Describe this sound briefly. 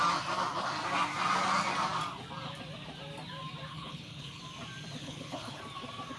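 Domestic fowl calling.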